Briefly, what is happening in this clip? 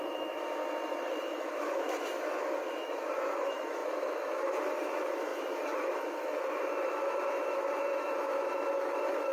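JCB 3DX backhoe loader's diesel engine running steadily as the machine works, getting louder a few times.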